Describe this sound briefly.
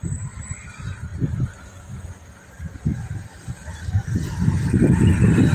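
Road vehicles passing close by on a narrow road.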